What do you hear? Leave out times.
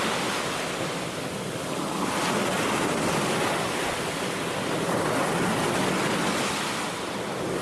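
Small waves breaking and washing up a sandy beach.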